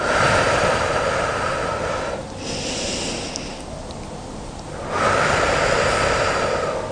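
A woman taking slow, deep belly breaths. There are two long breaths of about two seconds each, with a shorter, softer one between them.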